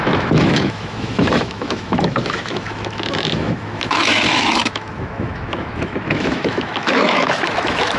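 A plastic sit-on-top fishing kayak being launched: sharp knocks and scrapes from the hull as it is slid off the bank into the river in the first couple of seconds, followed by splashing rushes of paddle strokes in the water.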